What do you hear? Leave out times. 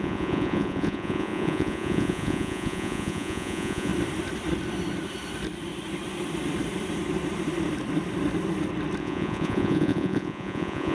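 Steady vehicle engine and road noise, continuous throughout.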